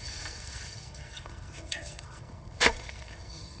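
A spade chopping once into a daylily root clump on a plastic tarp: a single sharp crunch about three seconds in, with a few faint rustles and clicks before it.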